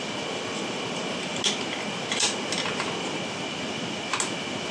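A few light, sharp plastic clicks as the two grey hull halves of a small plastic model kit are handled and pressed together. The sharpest click comes about two and a half seconds in, over a faint steady hiss.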